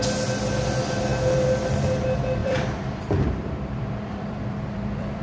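MTR M-Train standing at the platform with a steady electrical hum. A held tone and a high hiss cut off together about three seconds in, followed by a single thump.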